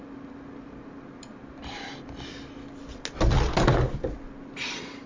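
A loud thump about three and a half seconds in, over a steady low hum.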